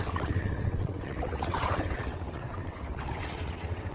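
Wind buffeting the microphone as an uneven low rumble, over splashing and lapping of shallow floodwater around people wading.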